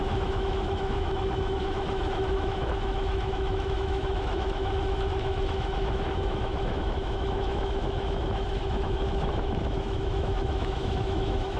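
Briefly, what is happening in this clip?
Ariel Rider Grizzly e-bike's hub motor whining under power.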